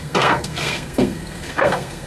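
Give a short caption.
Wood and coal fire in a steam locomotive's firebox crackling, with irregular sharp pops.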